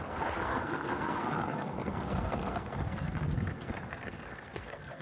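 Skateboard wheels rolling over stone paving tiles, a steady rolling rumble and hiss. Just before the end comes a single sharp clack of the board hitting the ground.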